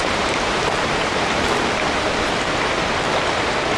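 Steady hiss of light rain, with faint scattered drips.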